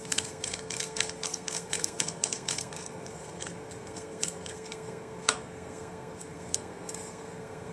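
Plastic screen bezel of a Dell Latitude 2100 netbook pressed onto the display lid, its snap clips catching as a quick run of small plastic clicks for about three seconds, then a few single clicks further apart.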